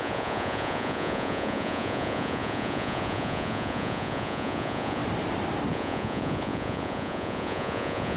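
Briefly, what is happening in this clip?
Rough sea surf breaking steadily along a sandy beach, a continuous wash.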